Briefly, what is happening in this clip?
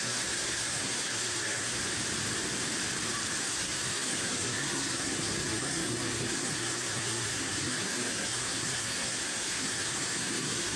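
Heavy thunderstorm downpour: a steady, even rush of rain falling on pavement and on a road running with water.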